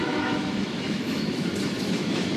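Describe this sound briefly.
Union Pacific freight locomotive's air horn sounding the grade-crossing signal.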